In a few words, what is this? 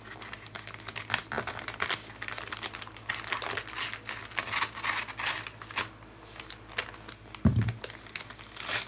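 paper mailer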